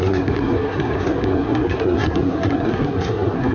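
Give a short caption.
Steady rolling rumble of a road bike riding along an asphalt path: tyre and road vibration carried through the handlebar mount, with small rattles and ticks throughout.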